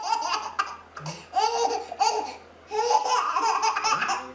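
Baby laughing hysterically in rapid bursts of high-pitched giggles, pausing briefly about halfway through, then laughing again.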